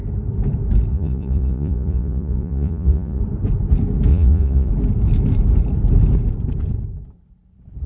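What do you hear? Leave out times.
Steady low road and tyre rumble heard inside the cabin of a Tesla electric car driving at low speed.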